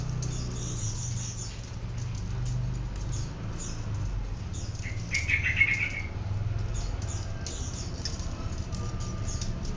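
Light metallic ticking and clinking of steel bicycle spokes being threaded through a hub's flange and knocking against each other, with a short chirp about five and a half seconds in.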